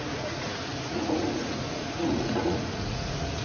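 Hot oil sizzling steadily around breaded fish fingers deep-frying in a pan, still bubbling after the burner has been switched off.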